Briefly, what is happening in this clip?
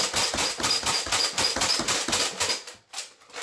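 Nerf Alpha Trooper pump-action dart blaster slam-fired as fast as possible.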